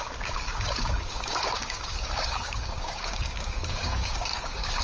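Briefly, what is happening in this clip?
Small wavelets of lake water lapping and trickling among stones in the shallows.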